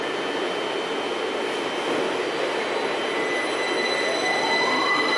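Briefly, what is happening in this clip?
London Underground Victoria line 2009 Stock train pulling away from the platform: a steady high whine while it stands.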